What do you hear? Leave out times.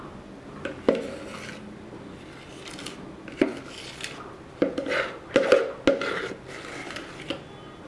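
Metal spoon scraping and knocking thick cake batter out of a plastic mixing bowl into a metal cake pan.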